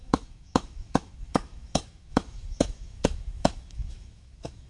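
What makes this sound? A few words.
chopping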